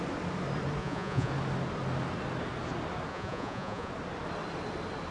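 Steady, fairly loud background rumble and hiss, with a low hum from about half a second to two seconds in.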